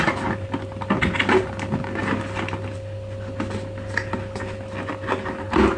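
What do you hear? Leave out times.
Cardboard packaging being handled and opened by hand: irregular scrapes, taps and rustles.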